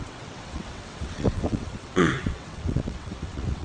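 Wind buffeting the microphone as an uneven low rumble, with a short falling vocal sound from the man about two seconds in.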